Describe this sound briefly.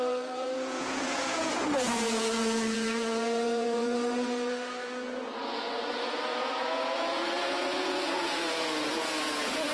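Sport-prototype race car engine run hard through hairpins.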